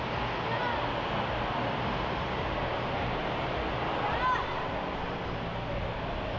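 Steady, indistinct chatter of a crowd in a large exhibition hall, many voices blending into a continuous din with no single voice clear.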